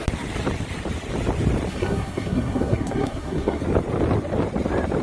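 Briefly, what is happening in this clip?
Ocean surf washing around the shallows, with wind buffeting the microphone in a rough, uneven rumble.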